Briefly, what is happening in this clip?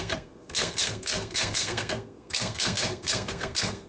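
1937 Smith Corona manual typewriter being typed on.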